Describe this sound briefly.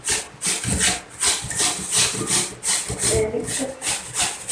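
Raw potato being rubbed on a hand grater.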